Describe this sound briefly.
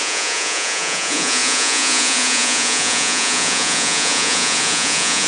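An electric motor switches on suddenly and runs steadily with a humming tone. It gets louder in a few stretches.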